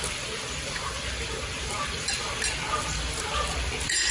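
Butter knife scraping scales off a mangrove snapper fillet on a plate, in light scratchy strokes with a few faint ticks, and one sharp clink of the knife on the plate near the end.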